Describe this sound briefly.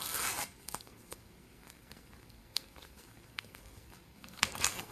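Hands handling a vinyl pouch and a lump of clear slime.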